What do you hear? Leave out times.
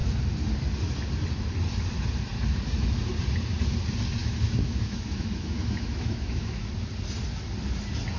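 Freight cars of a Kansas City Southern manifest train rolling over a grade crossing: a steady low rumble of steel wheels on rail.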